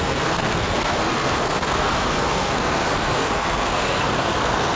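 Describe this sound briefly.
Steady, loud wind rush on the microphone at road speed over small two-wheeler engines running.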